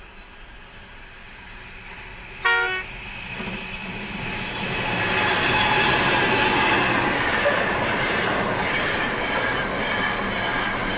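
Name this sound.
freight train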